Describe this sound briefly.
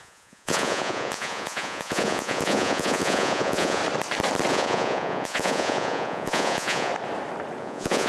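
Vogelschreck firework going off.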